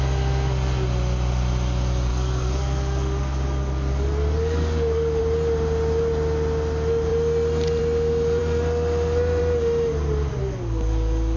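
Diesel engine of a heavy-haul truck moving a wind-turbine tower section, running steadily at low speed. Its pitch rises about four seconds in, drops about ten seconds in and rises again near the end.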